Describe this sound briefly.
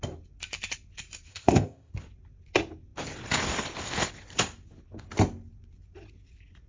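Cable stripper clicking and scraping on an Ethernet cable's outer jacket.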